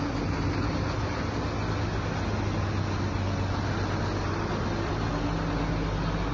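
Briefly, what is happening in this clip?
Diesel engine of a semi-trailer tractor unit running as the truck drives slowly past hauling a shipping container.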